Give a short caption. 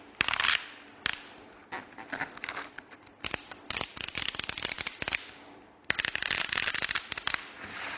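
Application tape being peeled off vinyl lettering stuck on a banner: irregular crackling and ticking as the adhesive lets go, with a few longer ripping stretches.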